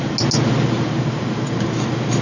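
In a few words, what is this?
computer mouse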